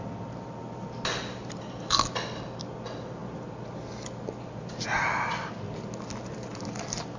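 Crisp lettuce leaves crackling as a lettuce wrap is folded in the hands, then bitten into and crunched.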